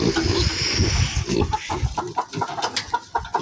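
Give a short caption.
Pigs and piglets grunting, many short grunts one after another.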